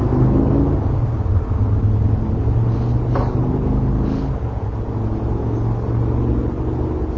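Steady low rumble with a hum under it; no speech.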